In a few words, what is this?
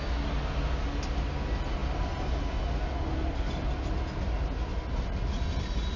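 freight train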